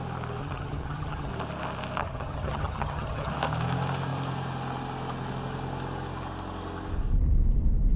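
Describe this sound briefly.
Toyota HiAce campervan's engine running as it drives slowly past on a gravel road, its pitch shifting a few times, with a few small ticks.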